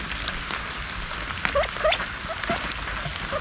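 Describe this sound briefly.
Steady patter and dripping of rain on wet leaves, with many small ticks and scattered short soft chirps from a covey of California quail foraging in the leaf litter.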